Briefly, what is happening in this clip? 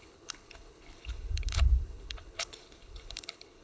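Camp cooking preparation: plastic food packaging crinkling and tearing, with scattered clinks and knocks of cookware.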